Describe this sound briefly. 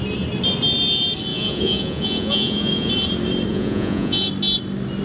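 Many motorcycles riding slowly past in a column, their engines running together in a steady rumble. Horns sound several times over it.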